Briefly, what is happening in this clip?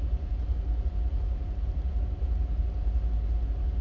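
Towboat diesel engines running steadily under way, pushing a barge tow: a continuous low drone with a few steady hum tones over it.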